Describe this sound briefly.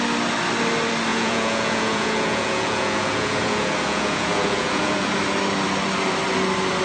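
Mitsubishi Lancer Evolution X's turbocharged 2.0-litre four-cylinder, fitted with a BorgWarner EFR 7163 turbo, run on a chassis dyno.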